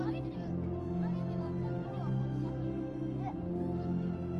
performer entertaining visitors, showing juggling tricks. recorded behind his speaker so his voice is muffled and remote in contrast to the crisp voices of the crowd.
近畿 (Kinki Region), 日本 (Japan), 30 March, 18:27